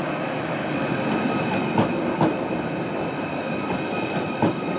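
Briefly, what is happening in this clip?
Merseyrail Class 777 electric multiple unit running slowly into the platform, with a steady rumble and a steady high whine.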